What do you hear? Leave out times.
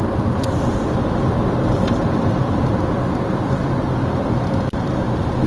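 A moving car heard from inside its cabin: a steady low rumble of road and engine noise.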